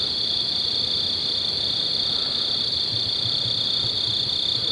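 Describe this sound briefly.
Crickets chirring in a steady chorus, a constant high-pitched trill.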